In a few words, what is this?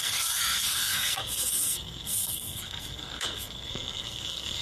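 pole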